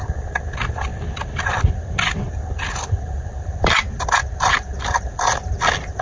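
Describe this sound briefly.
Long-handled hoe scraping mud and debris along a concrete road edge in short strokes, faint.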